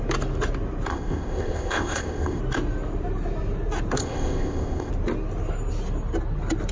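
Irregular sharp metallic clicks and taps from hand tools and fittings at a car's brake master cylinder as it is worked loose, the loudest about two and a half seconds in, over a steady low hum.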